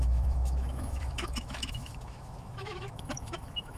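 Hydraulic floor jack carrying a skid plate, rolled across a concrete floor: a low rumble from its casters in the first second, then light knocks and clinks of metal and a brief squeak about three seconds in.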